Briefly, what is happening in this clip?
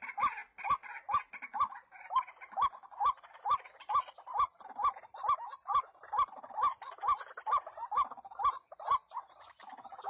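White-breasted waterhen calling.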